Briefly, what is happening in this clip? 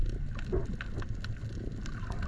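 Water moving around an underwater camera.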